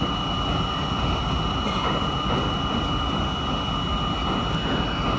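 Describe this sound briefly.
R32 subway car pulling away and running through the tunnel.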